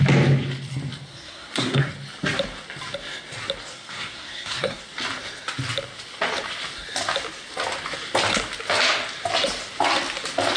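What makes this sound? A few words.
footsteps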